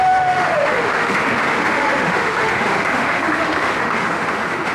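Audience applauding, the clapping slowly fading toward the end.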